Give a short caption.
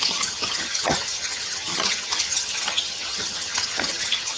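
Steady rain falling on forest leaves, a continuous hiss with irregular sharp drips and drop strikes close by.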